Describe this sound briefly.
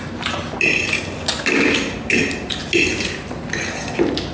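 Close-up eating sounds: spicy instant fire noodles being slurped and chewed in irregular bursts, with a metal fork scraping and clinking on the plate.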